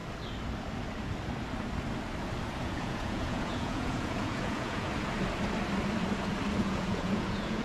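Steady rushing of a river flowing over rocks, growing slightly louder, with a few faint bird chirps and a low steady hum from about halfway on.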